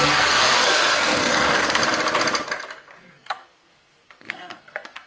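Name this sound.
moped engine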